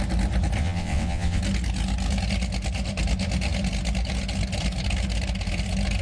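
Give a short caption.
Performance powerboat engines idling at low speed, a loud, steady deep rumble.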